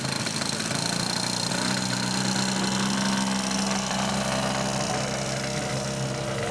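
Engine and propeller of a large-scale RC Zlin Z 242 L tow plane running at a steady pitch, stepping up a little about one and a half seconds in as it goes to takeoff power to pull a scale glider on the tow line.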